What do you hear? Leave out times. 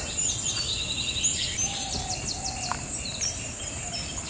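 Birds chirping and calling over a steady high-pitched insect drone, with runs of short repeated lower-pitched calls here and there.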